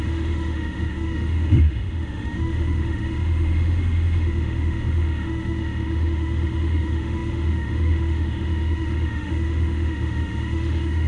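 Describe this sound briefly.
Motorcycle engine idling steadily at an even pitch.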